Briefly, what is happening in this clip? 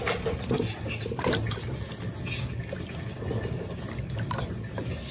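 Meat and broth in a metal pot sloshing and bubbling as a wooden spoon stirs them.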